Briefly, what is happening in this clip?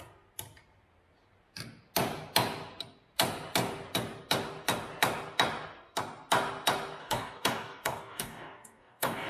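Panel-beating hammer striking a small steel repair patch to shape it by hand.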